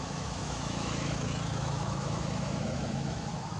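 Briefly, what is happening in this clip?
A motor vehicle passing by.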